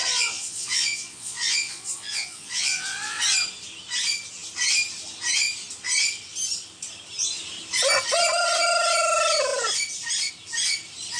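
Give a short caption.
Silver laced Polish chickens calling.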